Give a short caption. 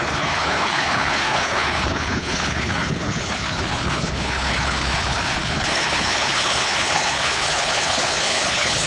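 De Havilland Canada DHC-6 Twin Otter floatplane's twin turboprop engines running on the water: a steady rushing drone with a thin high turbine whine wavering in pitch above it.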